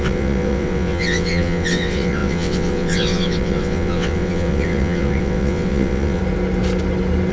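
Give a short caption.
Steady low electrical hum, with scattered faint squeaks and scratches from painting tools working on the mural paper, most of them in two stretches early and late.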